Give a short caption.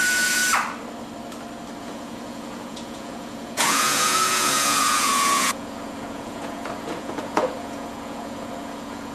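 Pneumatic hand tool on an air hose, loosening the Tahoe's fan shroud fasteners. It runs with a hissing whine.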